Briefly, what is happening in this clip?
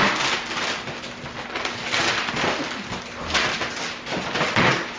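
Rustling and crinkling of gift wrap and tissue paper as presents are torn into and handled, with scattered knocks of boxes being moved.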